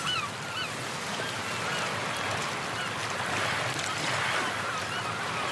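Shower spray hissing steadily while a wet dog gives short high whines, several quick squeaky calls in a row near the start and a few more later.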